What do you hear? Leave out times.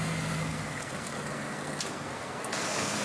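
City street traffic: cars driving past at low speed, engines running and tyres on the road.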